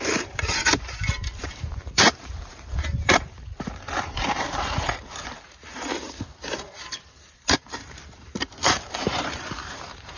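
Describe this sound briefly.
A spade digging into wet, grassy soil: the blade scraping and tearing through turf and earth, driven in by foot, with scattered sharp clicks.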